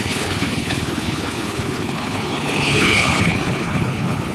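Steady low rumble of riding along a road, with a motorcycle passing that swells and fades about three seconds in.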